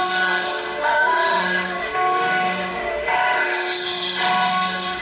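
Church bells ringing for a First Communion, a new stroke about once a second, each one ringing on over the next.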